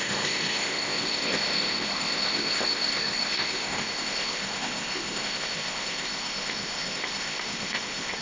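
Shallow forest stream running steadily, with a constant thin high-pitched whine over it. A few light clicks come near the end, about two a second.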